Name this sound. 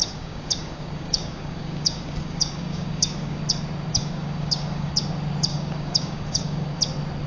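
chirping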